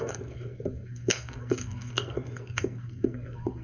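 Crab-leg shell cracking and snapping as it is pulled apart by hand, with close-up chewing: a string of sharp cracks and clicks, the loudest about a second and a quarter in.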